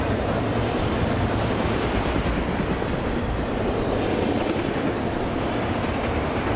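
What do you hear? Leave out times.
Freight train rolling past at close range.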